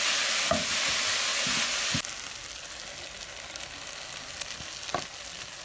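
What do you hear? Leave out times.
Minced beef and shredded vegetables sizzling in a nonstick kadai while a wooden spoon stirs them.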